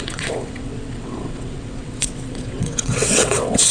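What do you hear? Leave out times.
Close-up eating sounds of boiled crawfish: wet chewing and small clicks.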